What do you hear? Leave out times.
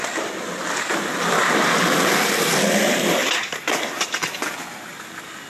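Skateboard wheels rolling on pavement, growing louder as the board comes near.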